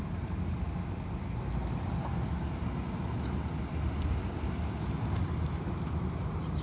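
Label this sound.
traffic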